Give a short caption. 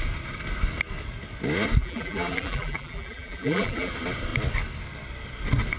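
Two-stroke enduro dirt bike engine revving up and down again and again as it is ridden hard over a rough dirt track, with wind noise and knocks from the bumps.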